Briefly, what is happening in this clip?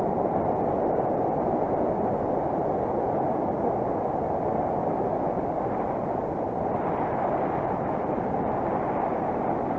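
Wind from the flight airflow buffeting the microphone of a harness-mounted camera on a paraglider: a steady, loud rushing noise with no breaks.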